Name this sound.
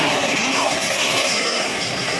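vacuum cleaner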